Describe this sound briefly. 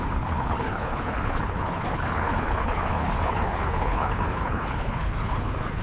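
Road traffic on a city street, steady.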